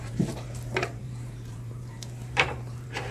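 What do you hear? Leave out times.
Scattered light clicks and taps of small plastic toy figures and packaging being handled on a glass tabletop, with a steady low hum underneath.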